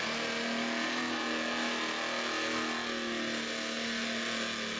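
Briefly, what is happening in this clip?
Brockway semi-truck's diesel engine running hard.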